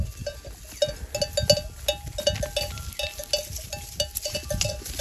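Bells on a grazing flock of sheep, clinking irregularly at a few different pitches.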